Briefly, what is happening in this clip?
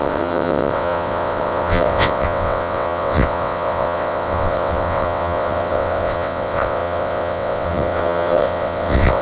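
Steady rushing background noise with a faint continuous high tone, broken by a few short sharp clicks and knocks.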